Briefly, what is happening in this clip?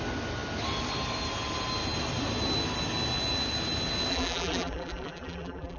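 Cordless drill boring a hole into stacked pine 2x10 boards with a long thin bit.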